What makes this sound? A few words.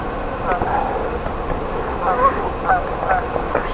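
goose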